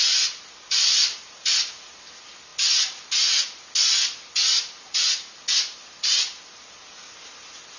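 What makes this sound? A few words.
spray can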